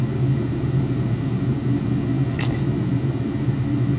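Steady low hum, with a single short click a little past halfway through.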